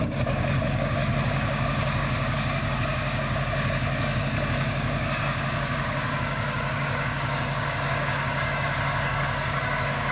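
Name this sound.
diesel engine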